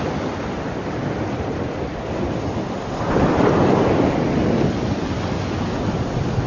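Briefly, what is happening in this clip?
Ocean waves breaking on a beach.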